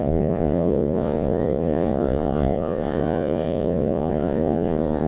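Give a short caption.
Crowd of spectators talking and shouting over one another, a steady babble of many voices in a large hall.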